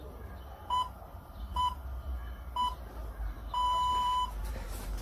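Interval timer's round signal: three short beeps about a second apart, then one longer beep, marking the start of a new round. A steady low rumble lies underneath.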